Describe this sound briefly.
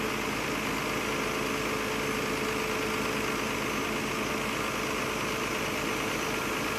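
Heavy diesel engine of earthmoving machinery running steadily.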